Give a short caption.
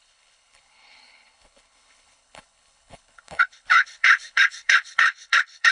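Turkey pot call (friction call) worked with a striker: a few soft notes.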